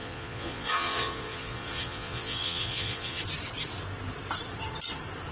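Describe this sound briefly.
Perforated metal steamer plate clinking and scraping against a metal pot as it is set in place. A sharp clink comes first.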